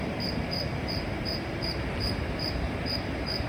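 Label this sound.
cricket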